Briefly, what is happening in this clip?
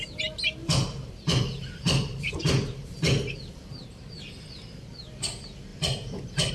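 Young chickens feeding on scattered soil on a concrete floor: irregular sharp taps and clicks of beaks pecking the ground, with high chirping peeps between them.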